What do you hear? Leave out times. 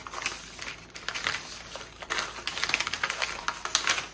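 Plastic packaging crinkling and being torn open by hand, in dense bursts of rustling with scattered crackles.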